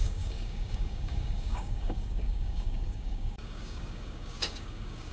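Low rumble of a car heard from inside the cabin while driving, with a few light knocks. About three and a half seconds in it cuts off to a quieter steady background.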